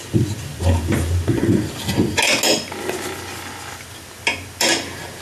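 A handful of sharp metal clicks and clinks of a hand tool working on a bandsaw's upper blade guide as its rear bearing is tightened down, with soft handling rustle between them. The loudest click comes about four and a half seconds in.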